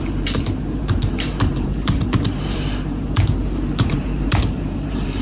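Typing on an HP laptop keyboard: about a dozen separate key clicks as a word is typed, uneven in pace, with two louder strokes near the end before the typing stops.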